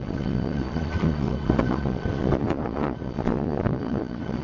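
Two diesel locomotives running as they pull a train of hopper cars toward the listener, a steady engine drone with a few sharp clicks.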